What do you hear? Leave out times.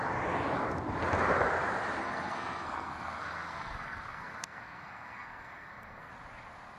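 A vehicle passing by.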